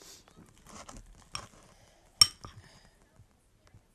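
A metal spoon stirring sticky slime in a metal bowl, with soft scrapes and scattered clinks against the side. The sharpest clink comes about two and a half seconds in.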